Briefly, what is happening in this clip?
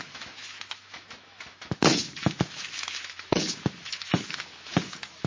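Rifle shots cracking along a firing line at irregular intervals, a dozen or more, some close and loud, others fainter, each with a short echo.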